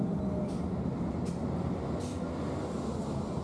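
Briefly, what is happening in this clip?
LVS-86K (71-86K) tram running along its track, heard from inside the car.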